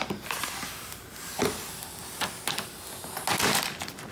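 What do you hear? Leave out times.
Unboxing an Apple iPad Air: the cardboard retail box and its paper packaging handled and lifted.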